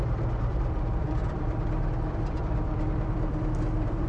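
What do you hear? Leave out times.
Universal U650 tractor's diesel engine running steadily with a deep drone.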